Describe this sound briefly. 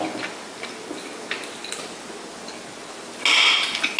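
Forks and spoons clinking and scraping on plates as two people eat.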